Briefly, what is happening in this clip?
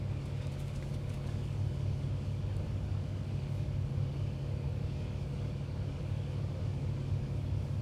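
Ferry's engines droning steadily, under a strong rush of wind buffeting the microphone and water rushing along the hull.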